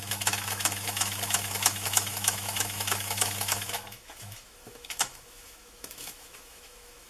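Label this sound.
sewing machine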